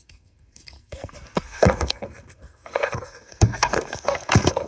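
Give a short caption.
Packaging being torn and rustled by hand in two bursts.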